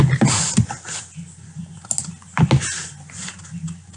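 Scattered clicks from a computer mouse and keyboard: a few quick ones near the start, then single clicks with gaps between.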